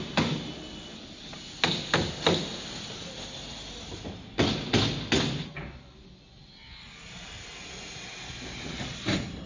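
Sharp knocks like hammer blows, coming in four short bursts of several strikes each, a few tenths of a second apart.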